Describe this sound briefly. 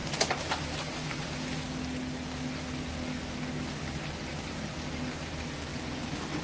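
Steady hiss of room noise with a faint low hum, and a few light ticks and clicks.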